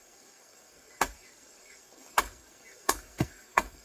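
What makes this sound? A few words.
chopping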